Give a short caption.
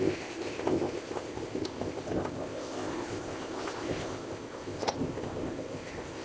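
Sea waves breaking and washing against shoreline boulders, with wind buffeting the microphone.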